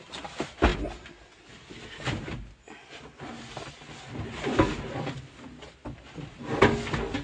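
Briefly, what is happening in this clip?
Irregular knocks, rattles and jangling of keys inside a tractor cab, with the engine not running.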